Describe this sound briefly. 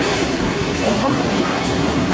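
Steady low rumble of a busy buffet dining room, with distant voices and a few short clinks of utensils and dishes.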